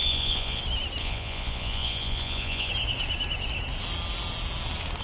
Laysan albatross soundscape ... Sand Island ... Midway Atoll ... laysan albatross calls and bill clapperings ... bonin petrel and white tern calls ... open lavalier mics ... warm with slight breeze ...